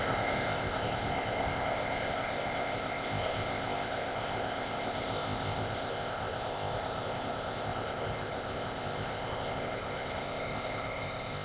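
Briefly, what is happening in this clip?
English Electric Lightning's twin Rolls-Royce Avon turbojets running at ground idle.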